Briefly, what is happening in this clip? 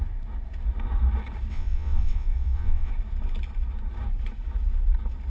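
Skis sliding and scraping over a thin layer of snow on a street, with a steady low rumble of wind on the camera microphone.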